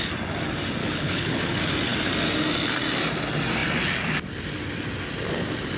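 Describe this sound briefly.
Electric RC drift car (D-Like RE-R Hybrid chassis) running and sliding on asphalt, a hiss of tyres scrubbing across the pavement.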